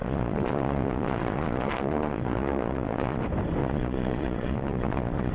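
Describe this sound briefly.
Steady, loud wind noise buffeting the microphone while riding along a road, with road and vehicle noise underneath.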